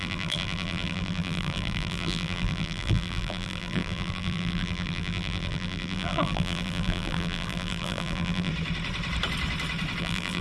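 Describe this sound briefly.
Small outboard motor running steadily at low trolling speed, an even low hum.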